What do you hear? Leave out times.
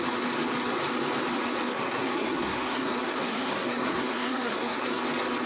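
Chopped onions frying in hot oil in an aluminium pot: a steady sizzle with a few faint pops, over a steady low hum from the induction cooktop.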